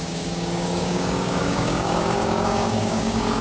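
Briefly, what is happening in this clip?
Motorcycle engine running under way and accelerating.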